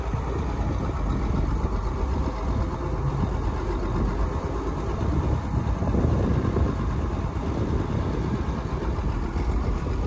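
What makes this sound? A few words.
tractor engine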